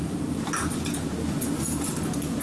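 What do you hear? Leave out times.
Metal bag-charm clips and rings clinking lightly against one another as tangled charms are worked free from a display stand: a few scattered faint clicks.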